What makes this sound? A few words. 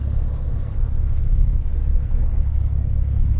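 aircraft engine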